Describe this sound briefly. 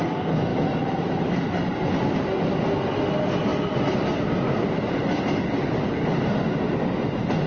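A JR West 281 series Haruka limited express pulls out of an underground station.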